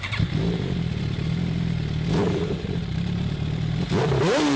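Motorcycle engine running steadily at a low, even pitch, then revved hard several times near the end, the pitch sweeping up and dropping back with each blip.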